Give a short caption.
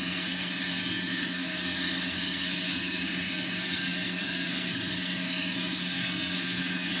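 A large crankshaft-machining machine running.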